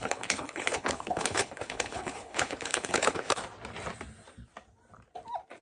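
Plastic wrapping around a potted plant crinkling and crackling as the plant is handled, a dense run of quick crinkles that thins out near the end.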